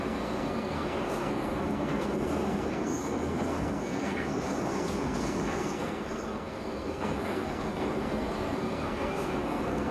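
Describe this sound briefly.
A converted Ezh3 metro carriage, now a track-measuring car, running along a metro line, heard from the driver's cab.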